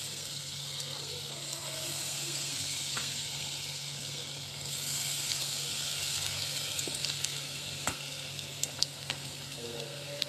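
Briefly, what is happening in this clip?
Battered banana fritters (pisang goreng) deep-frying in hot oil: a steady bubbling sizzle with many small crackles and pops.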